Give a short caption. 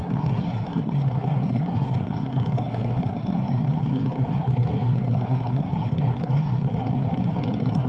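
Steady, loud rushing of wind and road noise from a bicycle riding along at speed, picked up by a bike-mounted camera's microphone.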